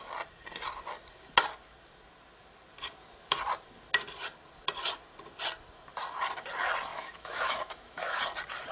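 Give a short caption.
A spoon stirring a thick barley-flour and milk mixture (talbina) in a metal pot, scraping round the bottom and sides in a steady run of strokes. There are occasional sharp clinks of the spoon against the pot.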